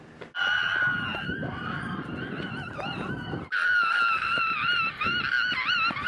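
A kid screaming in terror: two long, high-pitched screams, the first starting just under half a second in and the second following a brief break about three and a half seconds in, its pitch wavering toward the end.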